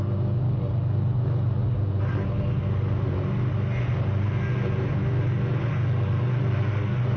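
Loud, steady low hum of several even tones, like a motor running, with fainter higher sounds added from about one and a half seconds in.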